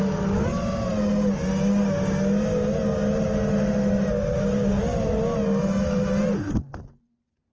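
FPV quadcopter's brushless motors and propellers whining steadily, the pitch wavering up and down with throttle. Near the end the whine drops sharply in pitch and cuts off as the quad comes down and the motors stop.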